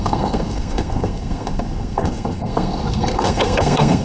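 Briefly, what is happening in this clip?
Phillips screwdriver turning a screw out of the plastic top case of an Epson XP-55 inkjet printer.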